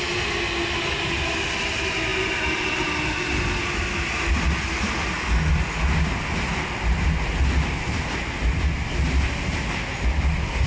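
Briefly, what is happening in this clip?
Keio Inokashira Line electric commuter train passing over a steel girder bridge.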